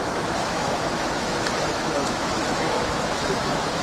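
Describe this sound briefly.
Steady rush of running water, with a few faint ticks.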